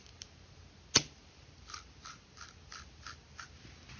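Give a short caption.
Scattered small clicks and taps of plastic lipstick tubes being handled.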